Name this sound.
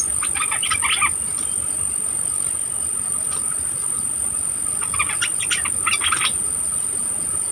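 bulbul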